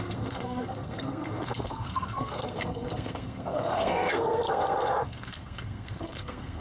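A flock of Rhode Island Red and barred hens clucking softly while pecking and tearing at banana leaves, with many sharp beak ticks and leaf rustles. About halfway through, one louder, drawn-out chicken call lasts about a second and a half and stops abruptly.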